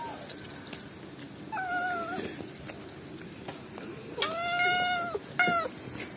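A cat meowing: four separate meows, the longest about five seconds in and a short one just after it, with another starting near the end.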